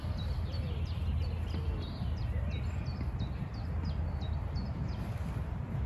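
Wind noise on the microphone, with a songbird calling in a rapid series of short high chirps, about three a second, that stops about five seconds in.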